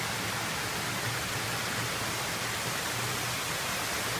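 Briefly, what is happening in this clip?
River water rushing over rock slabs.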